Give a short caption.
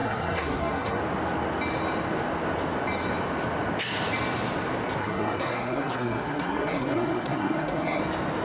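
EMD SD70ACe diesel-electric locomotives running as they move slowly while switching.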